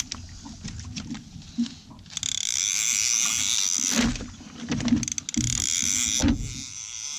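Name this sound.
fishing reel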